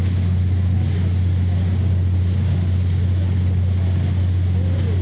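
Passenger ferry's engines running with a steady low drone, under a constant rushing hiss.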